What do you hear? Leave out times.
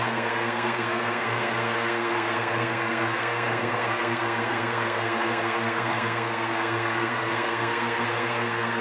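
SkyDrive SD-03 eVTOL hovering on its electric-driven propellers: a steady hum of several rotor tones over a rushing hiss of air.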